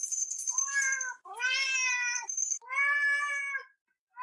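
Domestic cat meowing: four drawn-out meows in a row, the last one shorter, with a thin high tone over the first.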